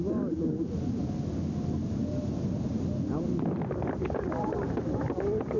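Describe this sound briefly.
Murmur of several voices.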